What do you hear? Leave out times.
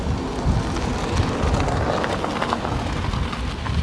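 Wind buffeting the microphone outdoors.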